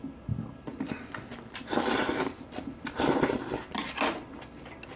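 Close-miked eating: two short bursts of chewing and slurping with a full mouth, and a few sharp clicks of chopsticks against an earthenware pot.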